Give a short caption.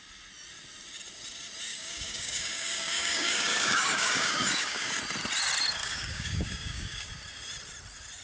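E-Maxx brushless RC monster truck's electric motor and drivetrain whining, rising and falling in pitch with the throttle.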